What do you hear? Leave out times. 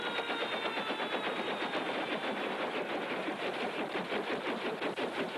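Helicopter rotor chopping in a rapid, even beat, with the engine running, as the helicopter sits on the ground.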